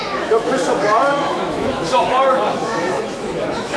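Indistinct chatter of several people talking over one another close by, with no words standing out.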